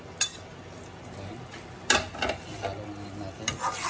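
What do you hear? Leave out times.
A spatula scraping and clinking against a plate and a nonstick pot as broccoli is pushed in and stirred into the beef and sauce.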